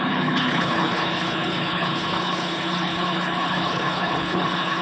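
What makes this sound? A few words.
motor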